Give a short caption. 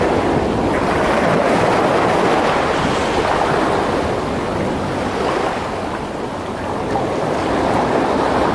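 Light waves washing onto a pebble beach.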